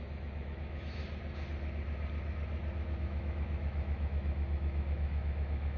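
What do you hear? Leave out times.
Diesel-electric freight locomotive pulling a train away and past.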